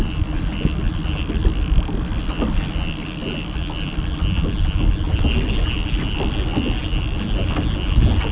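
Small outboard motor running steadily at trolling speed, with wind buffeting the microphone in uneven gusts over it.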